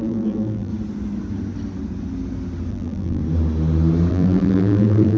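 Passenger ferry's engines running at the pier. The pitch sags about halfway through, then climbs and gets louder as the engines rev up.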